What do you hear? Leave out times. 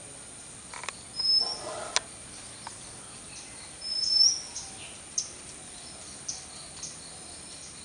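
Oriental magpie-robin calling.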